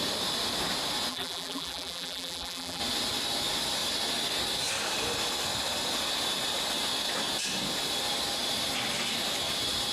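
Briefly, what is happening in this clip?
Steady hiss of steam from a standing Bagnall-built Austerity 0-6-0 saddle tank steam locomotive, with a few faint clicks.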